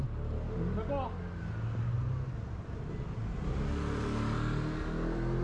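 A car engine running with a steady low hum, its pitch rising slowly from about four seconds in as it accelerates. A brief voice comes about a second in.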